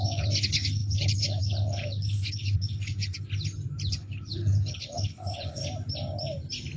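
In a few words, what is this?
dove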